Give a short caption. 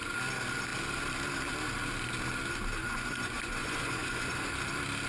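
Quad (ATV) engine running under way on a trail.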